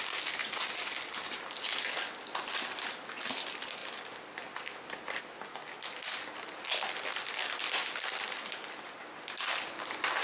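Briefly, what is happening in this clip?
Crinkly plastic shrink-wrap being torn and crumpled off a CD case.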